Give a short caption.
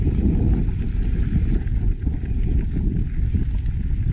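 Mountain bike descending a rough trail: a loud, steady rumble of wind buffeting the camera microphone, with the bike's frame and chain rattling and the tyres clattering over rocks throughout.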